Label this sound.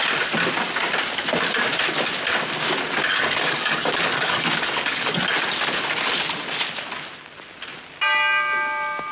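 bell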